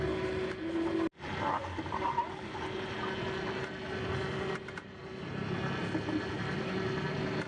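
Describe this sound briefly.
Vertical cold-press (slow auger) juicer running with a steady motor hum.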